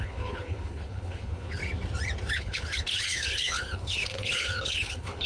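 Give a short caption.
Budgerigars chirping and warbling in repeated bursts of quick, chattering notes, the mating-time calls of a breeding pair, over a steady low hum.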